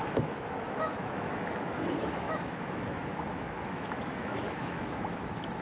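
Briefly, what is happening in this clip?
Geese honking in a run of short, evenly repeated calls, over a steady wash of water and wind around a kayak.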